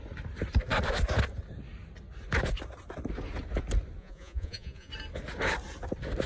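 Metal hand tools clinking and scraping on concrete as a socket wrench on an extension bar is picked up and handled: a string of irregular sharp clinks and knocks, with a low steady rumble of wind on the microphone beneath.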